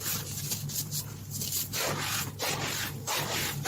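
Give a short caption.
Hands squeezing and crumbling baking soda powder and clumps: a dense run of short, irregular crunches, over a faint steady low hum.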